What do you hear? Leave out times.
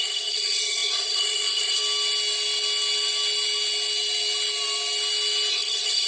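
A Dremel rotary tool running steadily with a high whine while drilling window holes in a model's hull, its pitch dipping briefly a few times as the bit bites.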